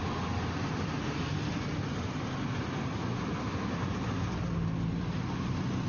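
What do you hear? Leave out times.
New Holland combine harvester's diesel engine running steadily as the machine drives along the road.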